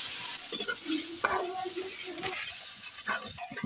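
Soybean mixture sizzling in hot oil in a steel karahi as it is poured in and stirred with a metal ladle, the ladle scraping and knocking on the pan. The sizzle is loudest at first and dies down.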